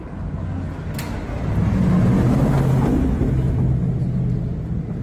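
A motor vehicle's engine running close by, swelling to its loudest about one and a half to two and a half seconds in and then easing off, with a short sharp click a little after one second.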